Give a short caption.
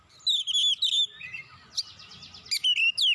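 Oriental magpie-robin singing loudly: a fast, dense stream of varied whistles, sharp rising and falling sweeps and chattering notes, in phrases broken by short pauses.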